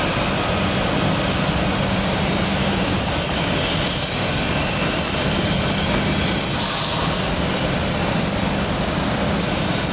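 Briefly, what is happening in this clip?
Steady drone of sugar-mill machinery, with a low hum and a thin high whine, while an Orenstein & Koppel fireless steam locomotive runs slowly on narrow-gauge track. A short hiss rises over the drone several times.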